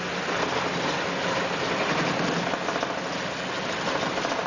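Geo Metro's gasoline engine idling steadily just after a valve has cut off its fuel supply, still running on the fuel left in the line before it stalls.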